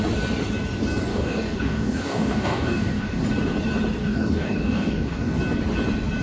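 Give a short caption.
Double-stack intermodal train's well cars rolling past, steel wheels clattering and rumbling on the rails, with a faint steady high-pitched ring over the rumble.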